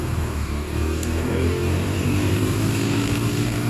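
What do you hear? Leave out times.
Small pit bike engines revving up and easing off again and again.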